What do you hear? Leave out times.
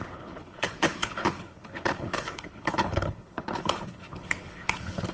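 Hands flexing and pressing the torn edges of a flexible plastic bumper cover: irregular small clicks, taps and creaks of plastic being handled and bent.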